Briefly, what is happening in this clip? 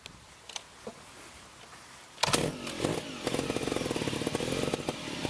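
GasGas 300 Racing trial bike's two-stroke single-cylinder engine, blipped and revved in short bursts as the bike climbs and hops over tyres and concrete.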